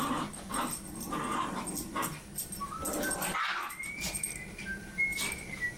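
Two small dogs vocalising as they play tug-of-war with a toy, in irregular bursts with a few sharp clicks.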